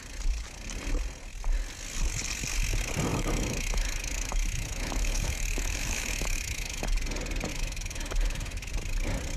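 Mountain bike being ridden over a rough dirt trail: tyre noise with frequent short knocks and rattles from the bike, over a steady low rumble.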